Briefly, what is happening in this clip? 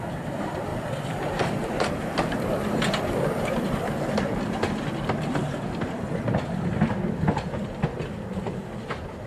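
Bagnall 2-4-0 narrow-gauge steam tank engine moving slowly over the track, its wheels clicking irregularly over rail joints and points, with a hiss of steam.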